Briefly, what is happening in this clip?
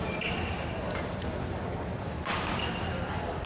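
Badminton rally.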